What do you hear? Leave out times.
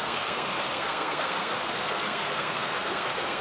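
Running water: a steady, even rush.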